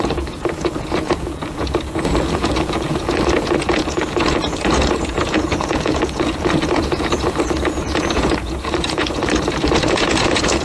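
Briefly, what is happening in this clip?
Tramper off-road mobility scooter driving over a stony gravel track: a steady electric-motor hum with the tyres crunching and the machine rattling over the stones.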